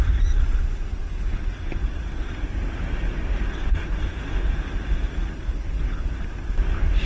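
Wind buffeting the microphone of a moving camera while skiing downhill, a steady low rumble, with the hiss of skis running over groomed snow. There is one brief knock about four seconds in.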